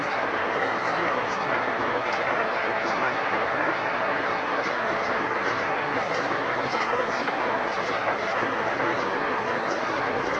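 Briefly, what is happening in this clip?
Steady rushing noise of the Rhine Falls, a large river waterfall, with the water's hiss unchanging throughout.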